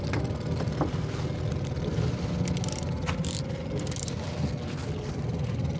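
Small boat engine idling steadily, with a few short crackling, scraping bursts about two and a half to four seconds in.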